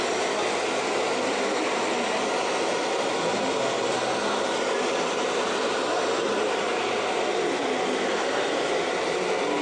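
Handheld hair dryer blowing steadily while hair is styled.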